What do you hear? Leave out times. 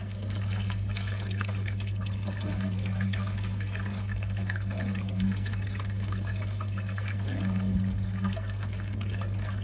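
Water pouring steadily into a water-filled stainless brewing kettle, splashing and trickling, over a steady low hum.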